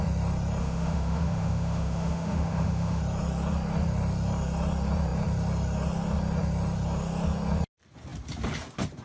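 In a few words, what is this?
machine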